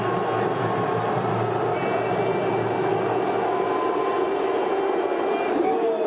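Television football broadcast sound: a commentator talking over a steady wash of stadium noise.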